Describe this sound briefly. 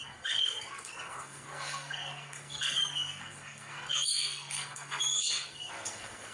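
Australian king parrots calling.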